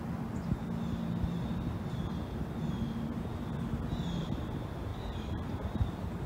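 Steady open-air waterside ambience: a continuous low rumble with a faint steady low hum underneath. Over it, a thin high-pitched sound wavers, dipping and rising several times.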